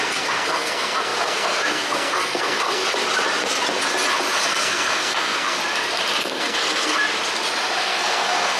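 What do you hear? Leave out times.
Loaded bogie coal hopper wagons of a freight train rolling past, a loud steady rumble of wheels on rail with clickety-clack over the rail joints.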